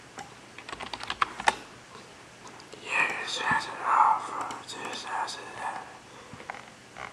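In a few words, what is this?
clicks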